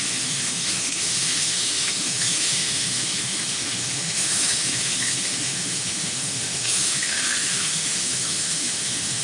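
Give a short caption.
Tofu blocks frying in hot oil in a wok: a steady sizzle and spatter.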